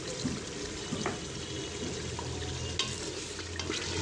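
Thick beef curry sizzling in an aluminium pressure cooker pot while a wooden spoon stirs it. The spoon knocks lightly against the pot a few times.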